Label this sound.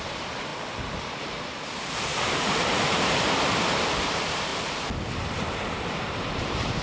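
surf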